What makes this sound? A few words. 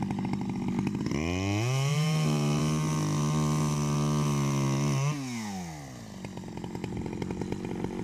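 small engine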